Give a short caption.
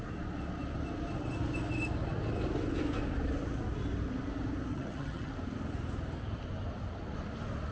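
Roadside traffic: motorcycles and cars driving past, their engines swelling and fading.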